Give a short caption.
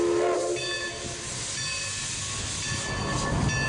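1920 ALCO 2-6-0 Mogul steam locomotive, Everett Railroad No. 11, blowing its steam whistle for a road crossing.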